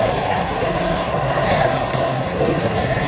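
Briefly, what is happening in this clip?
Dubai Metro train running, heard from inside the carriage: a steady low rumble with several constant whining tones over it.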